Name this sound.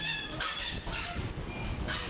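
puppy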